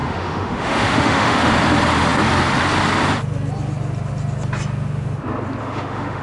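Chicken burgers frying in oil in a pan: a steady sizzle for about two and a half seconds that cuts off abruptly, followed by a steady low hum.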